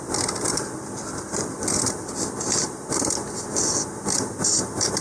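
Small scissors snipping through water-slide decal paper in a series of short, irregularly spaced snips, trimming close around the decal.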